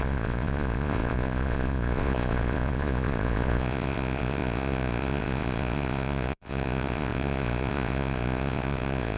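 Steady low background rumble with no clear source. It gets slightly quieter about three and a half seconds in and cuts out for an instant about six and a half seconds in.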